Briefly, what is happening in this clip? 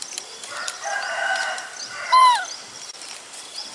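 Outdoor animal calls.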